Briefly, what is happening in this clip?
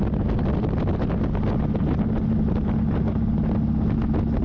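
Motorcycle engine running steadily while riding, its low note holding a fairly even pitch, under heavy wind noise on the onboard microphone.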